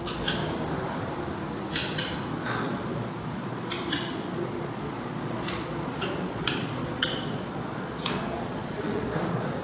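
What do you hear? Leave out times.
Black redstart nestlings begging: a continuous, very high-pitched rapid cheeping.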